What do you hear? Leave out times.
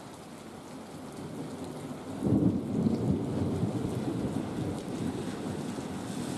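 Heavy rain pouring steadily, with thunder.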